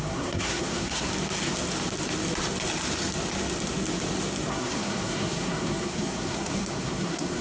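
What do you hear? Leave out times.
Naan frying in a dry nonstick pan with a quiet steady sizzle and small crackles.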